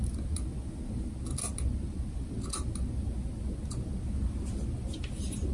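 Small mustache scissors snipping beard hair close to the face: a handful of faint, short snips spaced about a second apart, over a low room hum.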